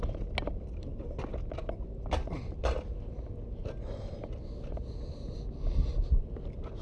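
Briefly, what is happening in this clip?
Lime electric scooter rolling over paving slabs, its small hard wheels clattering and knocking over the tile joints above a steady low road rumble.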